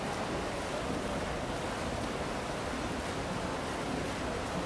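Several swimmers splashing as they race freestyle in an indoor pool, heard as a steady wash of water noise.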